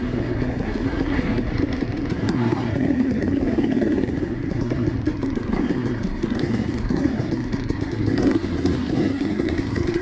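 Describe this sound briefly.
Dirt bike engine running on a rough woods trail, its revs rising and falling as the throttle is worked.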